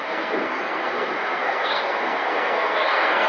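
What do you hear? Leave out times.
Approaching Class 66 diesel freight locomotive and its train, a steady rumble that grows louder throughout.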